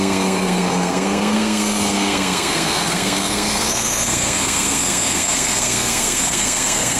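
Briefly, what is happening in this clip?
Super stock pulling tractor's turbocharged diesel engine running at full power as it pulls the sled.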